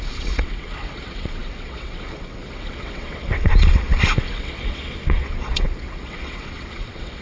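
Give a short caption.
Water washing and gurgling along the hulls of a Hobie Wave catamaran under sail. Scattered knocks and several short, louder thumping bursts come through.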